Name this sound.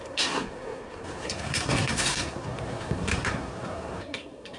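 door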